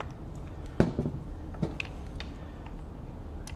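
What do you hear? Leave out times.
Small scattered clicks and ticks of self-tapping screws being turned by hand with a screwdriver into the old plastic base of a Singer sewing machine foot pedal. The screws are eased in to catch the threads they first cut.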